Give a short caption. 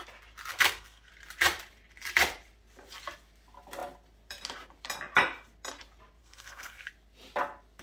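Chef's knife chopping a leek into chunks on a wooden cutting board.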